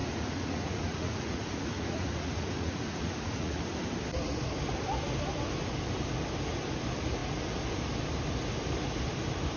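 Steady rush of a waterfall pouring into a rocky pool.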